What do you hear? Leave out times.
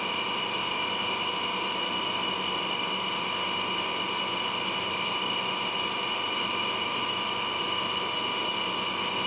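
Vacuum freeze-drying machine running steadily: a constant hum with a high, even whine over it, from the unit pulling the vacuum needed to sublimate the water out of a load.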